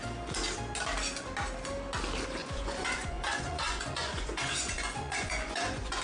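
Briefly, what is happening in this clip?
Steel spoons clinking and scraping against stainless-steel plates as two people eat quickly, in many short, irregular clicks.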